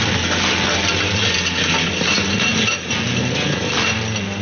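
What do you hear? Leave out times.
PTH MicroCrusher stone-crusher rotor grinding soil and stones under power from its tracked carrier, a steady low running hum broken by many sharp clicks and knocks as stones strike the tools.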